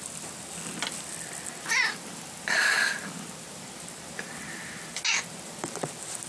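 A cat meowing in short calls: a brief high mew about two seconds in, a longer, rougher call just after it, and another short rough call about five seconds in. Two sharp clicks follow near the end.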